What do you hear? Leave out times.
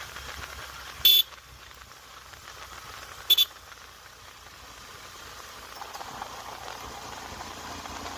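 Commuter motorcycle engine running with wind rush while riding.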